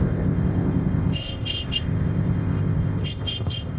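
Motorcycles and minivans running and crossing the tracks close by, a steady engine rumble. Twice it is cut through by a quick series of three or four short, high-pitched beeps.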